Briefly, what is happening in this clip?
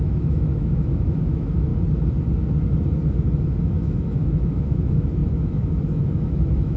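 Steady low rumble in the cabin of an Airbus A319 on the ground, its jet engines running at taxi power.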